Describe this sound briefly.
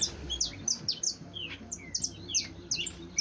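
Peruvian canary singing: a quick run of short, high chirps and down-slurred notes.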